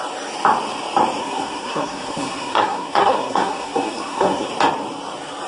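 A wooden lead-loading paddle knocks and scrapes against soft body lead on a steel car panel, making a series of sharp irregular taps. A canister blowtorch hisses steadily underneath.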